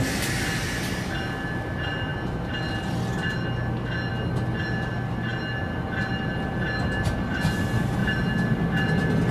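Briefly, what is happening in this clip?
Amtrak Amfleet passenger coaches rolling slowly past close by, a steady rumble of wheels on rail.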